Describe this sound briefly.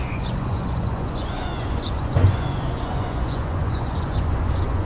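Outdoor birdsong ambience: many small birds chirping and trilling in short scattered calls over a steady low rumble of background noise.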